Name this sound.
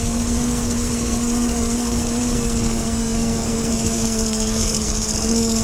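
bee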